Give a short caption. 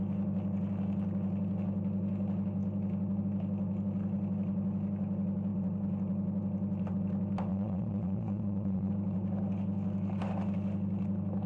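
Microwave oven running: a loud, steady low hum.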